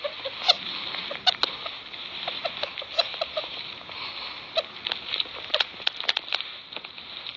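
Sugar gliders in a fleece pouch making small ticking and chirping sounds over a rustle of fleece. The rustling gets louder near the end as a hand handles the pouch.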